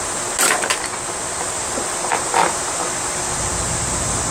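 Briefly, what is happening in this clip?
Scattered light clicks and taps of small engine parts and tools being handled during disassembly of a small mower engine.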